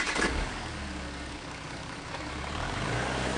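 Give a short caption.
A few faint clicks.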